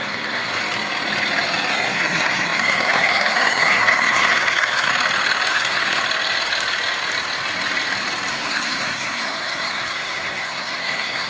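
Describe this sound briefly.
Model trains running on the layout's track.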